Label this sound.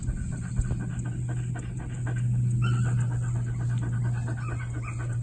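dog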